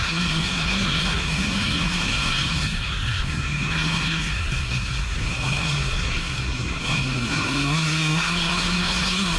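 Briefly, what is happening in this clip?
1989 Suzuki RM125's two-stroke single-cylinder engine at racing revs.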